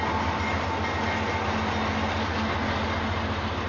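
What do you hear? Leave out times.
GE C44-9W diesel locomotive with its V16 engine running as it rolls past close by at low speed, growing loudest as it passes.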